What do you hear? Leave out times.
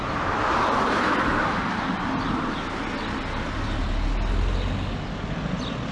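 A car passes on the road close by.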